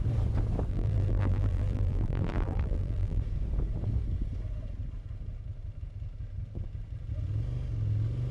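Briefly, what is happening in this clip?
Ducati motorcycle engine running under way, a steady low drone, with heavy wind rush over the microphone.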